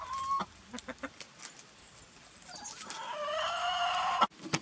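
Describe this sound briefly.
Hens clucking while they peck at and tear broccoli leaves.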